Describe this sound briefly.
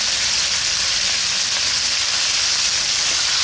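Marinated catfish pieces frying in hot oil in a steel kadai.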